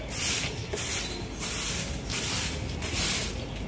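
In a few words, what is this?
broom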